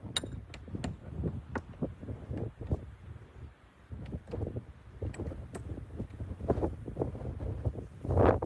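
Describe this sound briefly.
Footsteps crunching through deep snow at a walking pace, with wind rumbling on the microphone.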